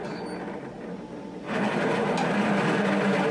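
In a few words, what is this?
electric motor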